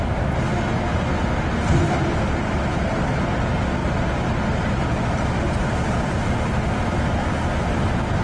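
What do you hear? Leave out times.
Diesel engines of a Caterpillar excavator and a tri-axle dump truck running steadily while the excavator loads the truck.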